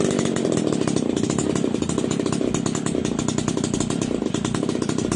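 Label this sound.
brush cutter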